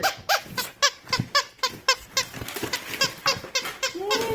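Plush dog toy's squeaker being squeezed over and over in quick succession, about four squeaks a second, each a short rising-and-falling chirp. Near the end comes one longer, lower drawn-out squeal.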